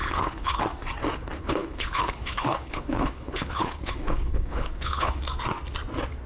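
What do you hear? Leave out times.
Close-miked crunching of green ice cubes bitten off a frozen block and chewed: a fast, continuous run of sharp crackles and crunches.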